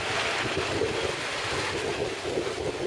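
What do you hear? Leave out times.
Mobile scrap-tyre shredder and wheeled excavator working together: a steady, loud din of diesel engines and the shredder's drive, with rumbling and irregular clanking as tyres are fed in and torn apart.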